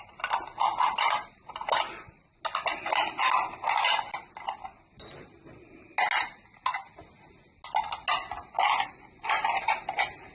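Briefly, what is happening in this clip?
Brass rifle cartridges (.338 Lapua Magnum) clinking against each other as they are handled, in clusters of quick metallic clicks.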